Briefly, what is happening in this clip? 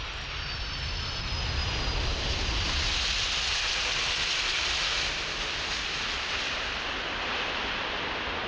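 Boeing 747-400F freighter landing: the noise of its four jet engines builds steadily as it comes in, with a thin falling whine as it passes.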